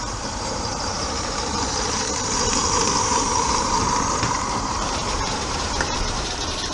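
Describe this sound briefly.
16mm-scale live-steam garden railway locomotive running past with a train of loaded wagons.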